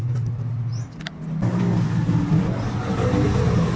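A low motor hum, steady at first, then louder and rougher from about one and a half seconds in.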